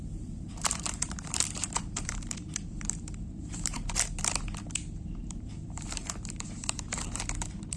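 Crinkly plastic wrapper of a snack cake being squeezed and handled, giving irregular sharp crackles in two spells with a short lull about five and a half seconds in.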